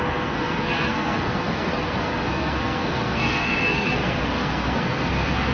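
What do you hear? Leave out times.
Steady distant city traffic noise rising from the streets below.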